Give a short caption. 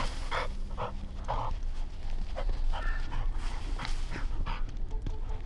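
Black Labrador panting close by in quick irregular breaths, over a steady low rumble.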